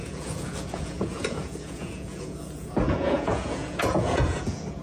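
Metal frying pans clanking as they are set down and stacked on a kitchen cabinet shelf. A few faint ticks, then four or five sharp clanks close together starting about three seconds in.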